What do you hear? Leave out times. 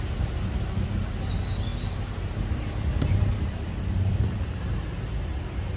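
Steady high-pitched insect chorus.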